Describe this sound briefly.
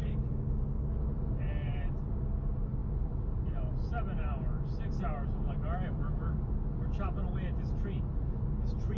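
Steady engine and tyre drone heard inside a car's cabin while cruising at highway speed.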